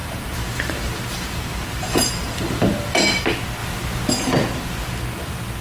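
A handful of light metallic clinks and clicks as a steel pin punch and small pins knock against the Crown PTH50 pallet-jack hydraulic unit while the actuating pin is worked into place. The loudest clink comes a little past halfway.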